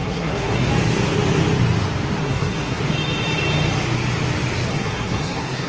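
Steady street traffic of motorbikes and cars passing, a continuous engine hum and road noise, with a brief high-pitched tone about two and a half seconds in.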